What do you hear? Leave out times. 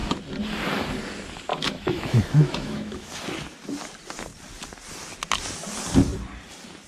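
Nylon monofilament gill net rustling and crackling, with small knocks and clicks, as hands pull it apart to free a netted fish.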